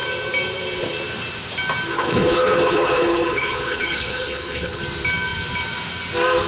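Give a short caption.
Steam whistle of a 4-6-2 Pacific steam locomotive, several notes sounding together, blowing the grade-crossing signal: long, long, short, long. Afterwards come a rough rumbling and a steady hiss from the distant engine.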